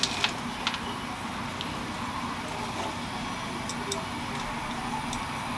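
A few faint, scattered clicks of screws and a hand screwdriver as the lock's mounting screws are put in, over a steady low background rumble.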